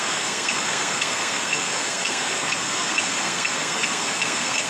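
Steady hiss of outdoor background noise, with a faint, short, high-pitched pip repeating about twice a second.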